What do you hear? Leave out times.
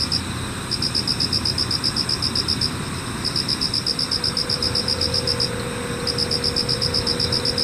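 Insects singing on a summer night.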